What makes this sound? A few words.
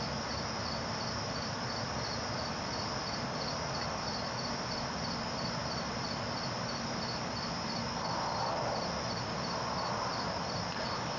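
cricket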